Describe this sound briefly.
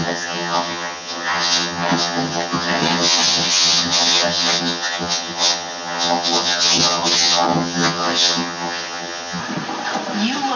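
Two basset hounds play-fighting, with growls, whines and yips mixed with sharp clicks and scuffles as they tussle.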